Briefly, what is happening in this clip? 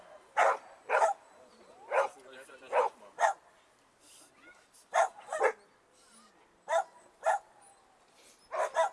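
A dog barking over and over in short, sharp barks while running an agility course.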